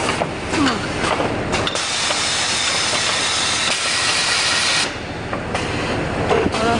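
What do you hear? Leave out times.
Industrial winding machine running steadily, its rollers turning as black mesh material winds onto a roll.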